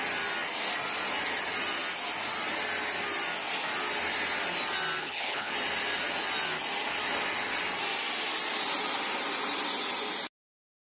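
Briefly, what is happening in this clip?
Angle grinder grinding a steel knife blade clamped in a vise.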